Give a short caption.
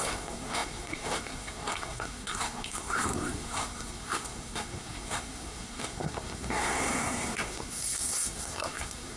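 Close-miked biting and chewing of frozen fruit ice eaten from plastic tubes: a scatter of crisp crunches and clicks as the ice breaks between the teeth.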